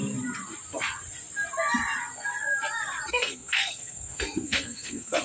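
Indistinct voices in the background, with a bird's call among them.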